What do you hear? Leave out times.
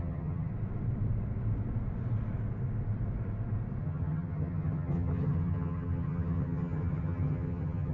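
Car interior noise while driving.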